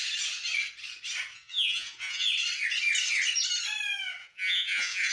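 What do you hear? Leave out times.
Birds calling: a busy chatter of many short chirps and squawks.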